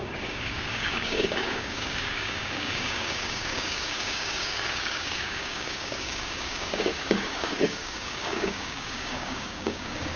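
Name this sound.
frying food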